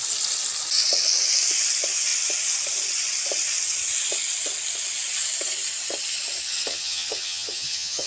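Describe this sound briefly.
Shallots, garlic and chopped tomatoes frying in oil in an aluminium kadai, sautéing until the tomatoes soften.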